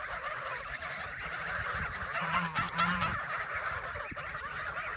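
A flock of geese honking and gabbling, many calls overlapping, cutting off abruptly just before the end.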